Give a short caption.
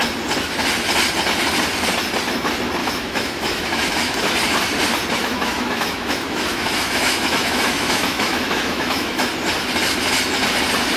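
Locomotive-hauled train of passenger coaches rolling over the station tracks and points, its wheels clattering steadily over rail joints.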